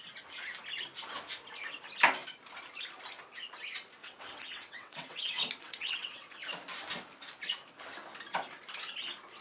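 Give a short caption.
A group of budgerigars, including large English-type budgies, chattering, chirping and squawking without pause, with scattered sharp clicks and taps among the calls.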